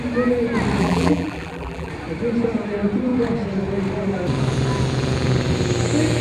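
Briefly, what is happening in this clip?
Modified John Deere pulling tractor's diesel engine running hard as it drags the weight sled down the track, its pitch shifting as the pull goes on.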